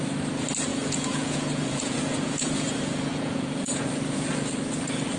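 Small, sharp clicks from a metal crochet hook working wool yarn, four of them spaced one to two seconds apart, over a steady low hum.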